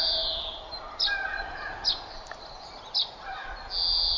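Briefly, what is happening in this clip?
Nature ambience: birds chirping in short repeated calls, with runs of short low hooting notes. Under them is a wind whistle that slowly rises and falls in pitch over a low wind rumble.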